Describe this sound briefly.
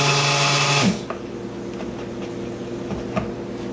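Handheld stick blender motor running steadily while mixing cold-process soap batter.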